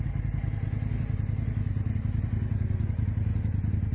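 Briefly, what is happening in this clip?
A 2005 Aprilia RSV 1000 R Factory's 998 cc 60-degree V-twin idling steadily through an Akrapovič SP Series exhaust.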